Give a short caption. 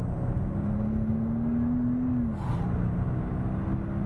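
The twin-turbocharged V12 of a 2009 Mercedes-Benz SL65 AMG Black Series, heard from inside the cabin while accelerating.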